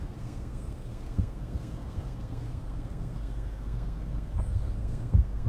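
Scattered soft footsteps and thuds of a person moving through tall meadow weeds, over a steady low rumble. Two short high bird chirps come about a second in and near the end.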